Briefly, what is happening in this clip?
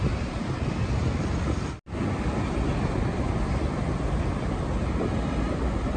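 Street traffic with heavy trucks: a steady low engine and road rumble, with wind on the microphone.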